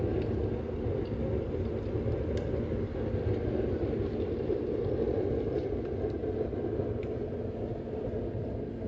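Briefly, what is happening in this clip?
Electric centrifugal blower running and forcing air into a homemade used-oil burner, which burns with a steady rushing roar.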